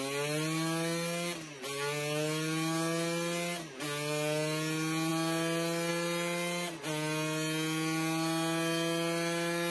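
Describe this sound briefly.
Casa Performance SSR265 two-stroke Lambretta engine with an expansion-chamber exhaust, run hard on a rolling-road dyno.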